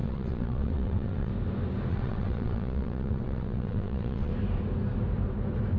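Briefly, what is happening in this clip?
Steady road noise of a car driving in the rain.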